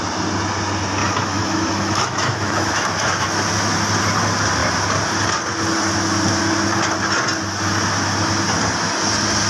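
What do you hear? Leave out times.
Komatsu PC200 hydraulic excavator's diesel engine running steadily close by as the machine works its boom, with a few scattered knocks.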